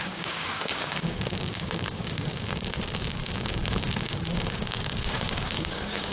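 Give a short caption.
Small fire of dry twigs crackling as it catches, with sharp pops scattered through.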